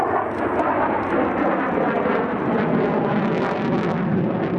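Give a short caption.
Two MiG-29 Fulcrum fighter jets passing overhead in formation, the noise of their twin turbofan engines loud and steady.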